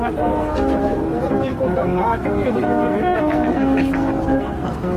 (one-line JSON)
{"title": "lisboa Portugal Praça do Comercio - Marco Alexandre by the river tejo, praça do comercio", "date": "2014-01-10 12:00:00", "description": "sitting by the river tejo listening to the seagulls the river, a acoustic guitar player. people gather in the area to relax an catch some sun while gazing at the land scape.", "latitude": "38.71", "longitude": "-9.14", "altitude": "1", "timezone": "Europe/Lisbon"}